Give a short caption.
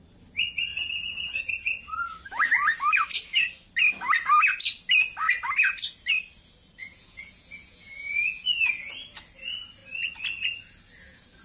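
White-rumped shama calling: short whistled phrases broken by long runs of rapid, harsh chattering notes, with brief pauses between bouts.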